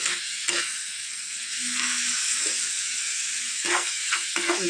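Chopped onion, capsicum, carrot and tomato sizzling steadily in oil in a kadhai, with a metal spatula scraping and stirring through them a couple of times near the start and several times near the end.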